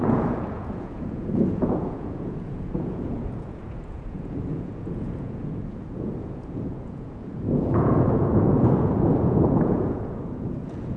wind in the other dome
wind through a decaying geodesic dome, teufelsberg, berlin